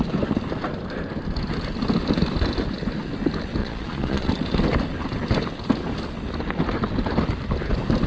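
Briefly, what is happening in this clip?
Mountain bike riding downhill on a dirt trail: tyres rumbling over the ground and the bike rattling and clattering with constant, irregular knocks.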